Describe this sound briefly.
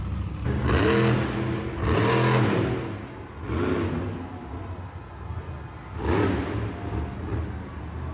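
Monster truck supercharged V8 engines revving hard in repeated throttle bursts, each rising and falling in pitch, over a steady low rumble.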